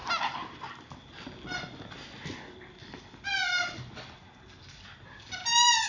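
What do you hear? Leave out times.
Squeaker in a plush dog toy squeaking as two Staffordshire bull terriers bite and tug it, about six short squeaks.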